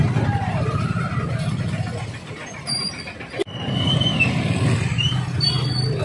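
Street traffic: motorbike and vehicle engines running with general street noise. A brief sharp drop-out comes a little past halfway.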